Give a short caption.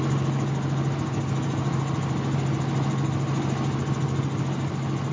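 A piston aircraft engine running steadily at idle, with an even low hum and no revving.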